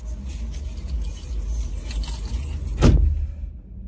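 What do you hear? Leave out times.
A car engine running steadily, heard from inside the cabin.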